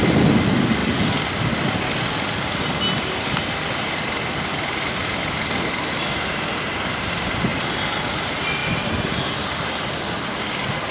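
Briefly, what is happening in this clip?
Steady background traffic noise.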